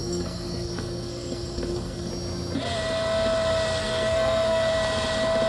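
ReefBot automated water tester's motors whining as its gantry carriage moves the syringe head across the machine during a test. It gives a steady lower whine for about three seconds, then switches suddenly to a higher, louder steady whine.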